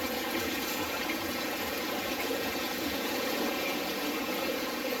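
Water pouring from hoses into live-seafood holding tanks, splashing and bubbling steadily.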